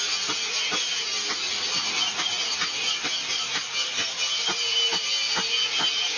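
Hammer blows on red-hot steel on an anvil, a sharp knock about twice a second, over a steady hiss.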